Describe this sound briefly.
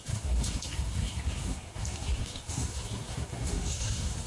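Low rumble of an EN57AL electric multiple unit pulling slowly into a platform, with faint bird chirps above it.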